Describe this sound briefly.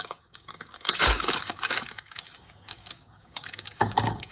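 A cardboard box and a clear plastic packaging bag being handled and opened by hand, in irregular bursts with short pauses.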